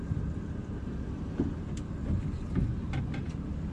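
Steady low rumble aboard a small fishing boat at sea, with a few light clicks about two and three seconds in.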